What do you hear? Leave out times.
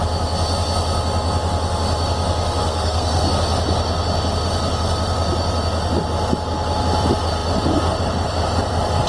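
HGMU-30 diesel-electric locomotive's engine running with a steady low drone at the head of a standing passenger train, with a few light knocks early on.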